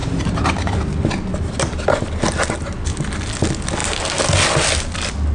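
Cardboard box being opened by hand: flaps and a paper tab pulled and handled, with scattered clicks, crinkling and rustling, and a longer rustle about four seconds in.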